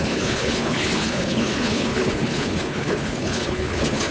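Freight train of Norfolk Southern open-top hopper cars rolling past, a steady rumble of steel wheels on rail with a low hum and a few faint clicks of wheels crossing rail joints.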